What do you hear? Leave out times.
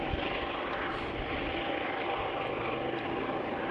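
Diesel locomotive of a departing push-pull commuter train pulling under power: a loud, steady engine drone with a few held tones, mixed with the rumble of the coaches' wheels on the rails.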